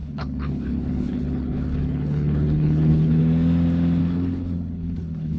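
A 1994 Mazda Miata's 1.8-litre four-cylinder engine, running loud through an open downpipe, heard from inside the cabin while driving. It holds a steady drone that climbs slowly in pitch and eases off near the end, with a few light clicks in the first second.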